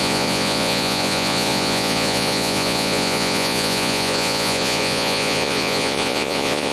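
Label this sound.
motor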